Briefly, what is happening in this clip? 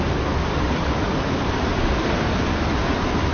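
Steady rushing noise of water and wind.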